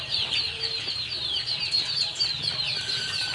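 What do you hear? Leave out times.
Chickens clucking.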